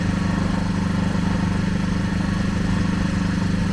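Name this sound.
boat engine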